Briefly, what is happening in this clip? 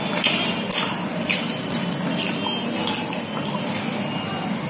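Wet squelching and clicking of fingers mixing rice with dal by hand on a steel plate.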